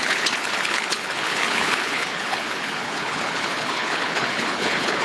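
Crowd applauding in a large sports hall, a steady patter of many hand claps.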